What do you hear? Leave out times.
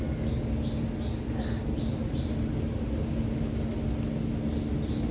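A bird singing two runs of quick, repeated high chirps.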